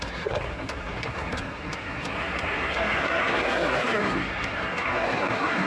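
Steady ticking of a Chrysler Town and Country minivan's hazard-light flasher, with a broad rushing sound that swells to its loudest about four seconds in and then fades.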